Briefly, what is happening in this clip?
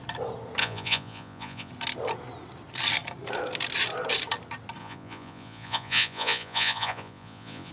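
Hand ratchet clicking in short runs of rapid clicks, with pauses between, as a socket backs out the external Torx E6 fuel-rail bolts on a BMW B58 engine.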